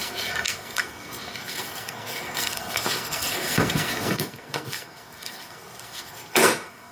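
Light clicks and rustling as the nylon collar and rivet are positioned under a rivet-setting tool, then one sharp strike near the end with a smaller tap just after, as the rivet is set to lock it in place.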